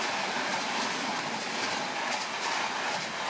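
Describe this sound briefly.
Shatabdi Express passenger coaches passing close by at speed on the adjacent track: a loud, steady rushing noise with the wheels clacking over rail joints.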